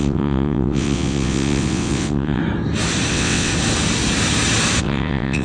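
A person blowing on a hot forkful of cake to cool it: three long, breathy blows, with a small click near the end.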